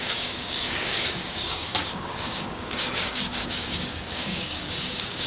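A damp cleansing wipe rubbed over the face and cheek: faint, soft rubbing in uneven strokes.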